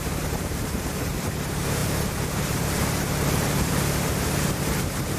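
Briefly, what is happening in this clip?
Motorboat engine running steadily as it tows a hydrofoil sky ski, with wind buffeting the microphone and water rushing.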